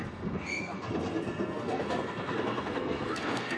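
Slinky Dog Dash roller coaster train running along its steel track, a steady rumble and rattle of the wheels with the rush of air.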